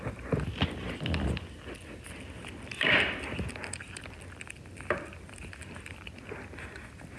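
Kittens crunching dry kibble, a run of faint small clicks, with one sharp knock about three seconds in and a smaller click about two seconds later.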